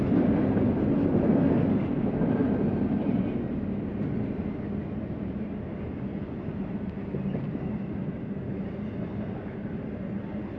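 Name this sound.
freight train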